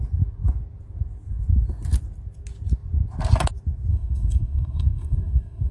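Plastic pieces of a toy doctor playset being handled: scattered light clicks and taps over a low handling rumble, with one short, sharper scraping rustle about three seconds in.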